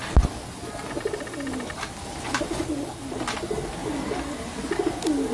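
Domestic pigeons cooing, a string of short, low, repeated coos, with one sharp knock about half a second in.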